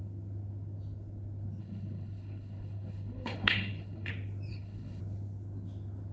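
Snooker shot: the cue tip strikes the cue ball, followed at once by a sharp, louder click of ball striking ball and a softer click about half a second later. A steady low hum runs underneath.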